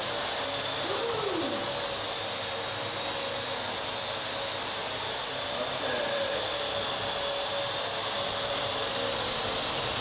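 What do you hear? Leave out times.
Parrot A.R. Drone quadcopter's four electric motors and propellers whining and buzzing steadily as it hovers and moves about. The pitch wavers slightly as the rotor speeds adjust.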